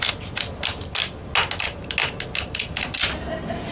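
Paper pages of a flick book being flicked through with a thumb: a quick, irregular run of sharp paper clicks that stops a little after three seconds in.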